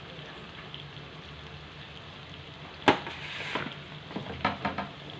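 Mushrooms, baby corn and bell peppers frying in oil in a nonstick pan, sizzling steadily on a low flame. About three seconds in there is a sharp knock and a louder stretch of sizzle, then a few more clatters.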